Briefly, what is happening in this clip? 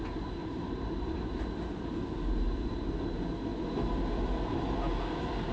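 Stadler Variobahn light-rail tram running along the track, heard from the driver's cab as a steady low rumble.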